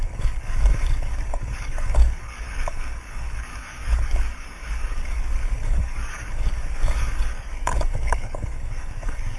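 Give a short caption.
Wind buffeting the microphone of a helmet-mounted camera on a mountain bike riding fast down a dirt singletrack, a low gusting rumble, with scattered clicks and rattles from the bike over rough ground.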